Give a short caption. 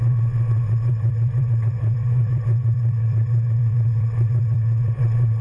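1966 Ford Mustang's 347 stroker small-block V8 idling loud and steady, heard from inside the cabin.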